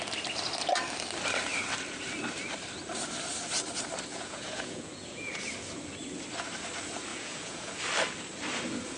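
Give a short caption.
A coated camping cook pot and the Primus gas stove it sits on clanking as they are handled, a short ringing knock at a time.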